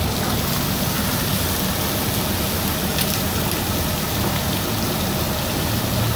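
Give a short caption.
Steady hissing and sizzling from the smoking, burning 2003 GMC Yukon as it is worked by firefighters, over a low engine drone, with a few sharp snaps.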